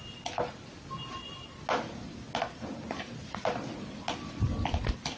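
A hand squeezing and kneading a soft minced chicken and mashed potato mixture in a plastic bowl: faint, irregular wet squelches and clicks, with a duller knock about four seconds in.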